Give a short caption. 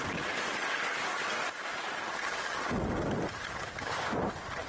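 Wind rushing over the microphone of a skier's helmet or chest camera during a fast descent, with skis hissing and scraping over packed snow.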